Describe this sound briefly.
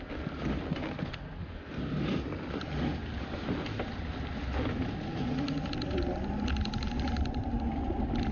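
Zero FXE electric motorcycle ridden on a dirt trail: the motor's whine rises and falls with the throttle over a steady rush of wind and tyre noise.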